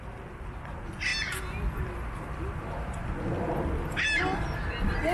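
Two short, harsh bird calls about three seconds apart, the second louder, over a steady low outdoor rumble.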